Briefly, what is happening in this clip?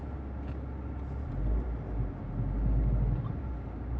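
Car cabin noise from a slowly driven car on a rough dirt road: engine and tyres running steadily.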